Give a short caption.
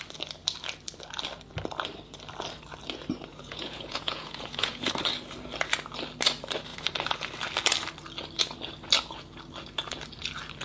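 Close-miked crunchy chewing and biting of crisp fried tôm nhũi, small crustaceans, wrapped in lettuce, with crinkling of leaves being handled.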